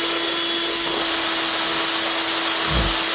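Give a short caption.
Cordless drill at slow speed turning a Hario Skerton Pro ceramic burr coffee grinder, grinding beans.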